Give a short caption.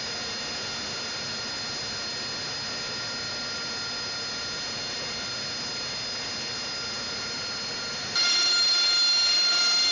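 Steady jet-engine whine over a rushing hiss, with several high steady tones held throughout.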